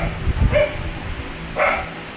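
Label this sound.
dog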